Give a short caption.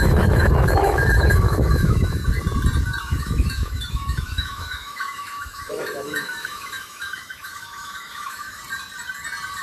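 Bells on a herd of goats clanking and ringing continuously, with several bursts of low rumble.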